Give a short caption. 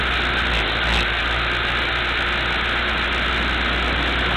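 Electric RC helicopter's motor and rotor running steadily in flight, heard through a small onboard camera microphone as a loud, even whir with a constant low hum.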